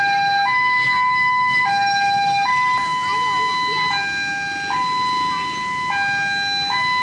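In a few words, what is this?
siren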